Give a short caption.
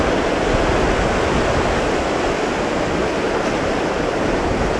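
Steady rushing of river water flowing past.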